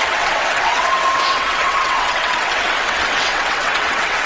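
Large audience applauding steadily, with a faint held whoop about a second in.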